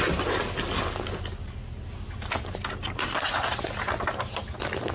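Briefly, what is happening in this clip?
Plastic zip-top bags and paper seed packets crinkling and rustling as they are picked through and handled.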